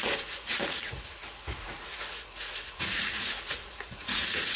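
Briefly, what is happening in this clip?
Ka-Bar Becker BK15 fixed-blade knife cutting an onion on a plastic plate.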